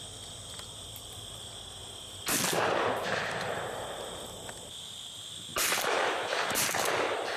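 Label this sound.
shotgun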